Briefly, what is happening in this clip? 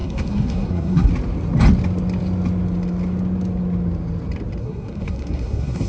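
Four-wheel drive heard from inside the cabin on a bumpy sandy bush track: steady engine and tyre rumble with loose items rattling.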